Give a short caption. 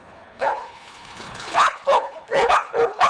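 Dogs barking.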